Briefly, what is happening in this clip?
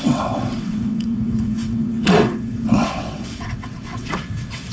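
A sharp click from the front-panel controls of a Carver PM-900 power amplifier.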